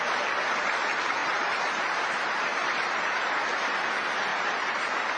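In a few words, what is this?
audience applause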